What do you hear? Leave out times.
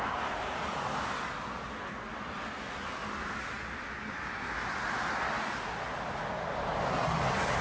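Jet airliner engines at taxi power: a steady rushing noise that swells and fades several times.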